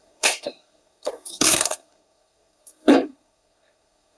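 Ratcheting wire crimper crimping a heat-shrink butt connector: a few ratchet clicks, then a louder clattering snap near two seconds in as the jaws release at full squeeze. About a second later comes a single knock as the crimper is set down on the bench.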